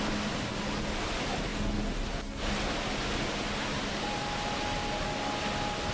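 Steady rushing water noise, dense and even, with a few faint held tones underneath and a brief dip about two and a half seconds in.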